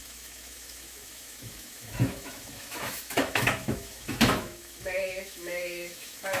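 Tomato and coconut cream sauce boiling and sizzling in a cast iron skillet, reducing down. About two seconds in, a run of sharp knocks and clatters cuts through it.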